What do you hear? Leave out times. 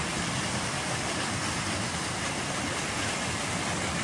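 Small creek flowing over rocks: a steady, even rushing noise that holds constant throughout.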